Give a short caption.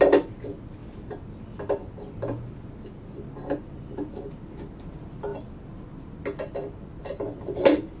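Socket wrench clicking and clinking against metal in irregular short bursts while the main bearing cap nuts are loosened on an antique hit-and-miss engine.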